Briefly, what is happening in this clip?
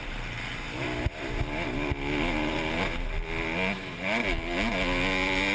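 Honda CRF150R's 150cc four-stroke single-cylinder engine ridden hard on a motocross track. Its pitch rises and falls again and again as the throttle is opened, closed and the gears change, over a steady rush of wind and noise.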